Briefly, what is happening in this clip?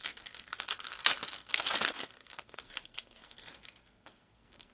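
Crinkly plastic wrapping of trading card packaging being crumpled and torn, in a series of rustling rips with short pauses between them.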